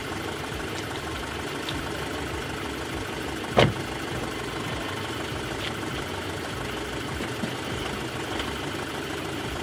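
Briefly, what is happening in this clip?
A car engine idling steadily, with a few sharp knocks.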